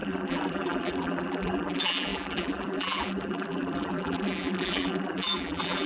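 Metal parts of a Chevrolet 283 small-block V8 clinking as they are handled during a hand teardown: about five sharp clinks, loudest about one and a half seconds in and again a little after halfway, over a steady mechanical hum.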